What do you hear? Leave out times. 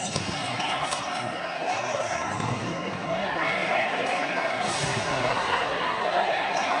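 A futsal ball being kicked and bouncing on the wooden court of a large, echoing sports hall, with players' voices calling during play.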